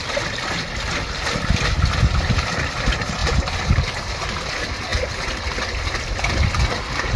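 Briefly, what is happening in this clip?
Water pouring from plastic jerrycans into a metal basin, a steady splashing trickle, with an irregular low rumble under it.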